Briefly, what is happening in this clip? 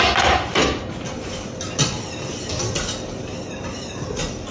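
Kitchen utensil clatter.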